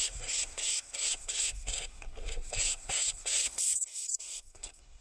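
Lemming calling: a rapid series of sharp, squeaky calls, about three or four a second. About three and a half seconds in come two thin, high whistles, and then the calls turn sparser and quieter.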